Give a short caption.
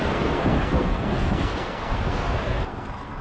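Rushing whitewater of a river rapid around a kayak, with wind buffeting the microphone.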